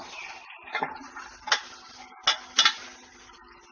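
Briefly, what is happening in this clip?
A steel ladle knocks and scrapes against the inside of a metal pressure cooker as beef trotters are turned in hot oil with onions and garlic, over a faint sizzle.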